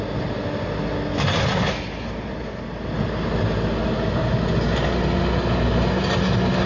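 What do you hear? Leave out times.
JCB backhoe loader's diesel engine running and revving up and down as the machine works its front loader bucket through dirt.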